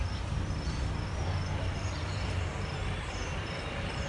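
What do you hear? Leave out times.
Outdoor ambience.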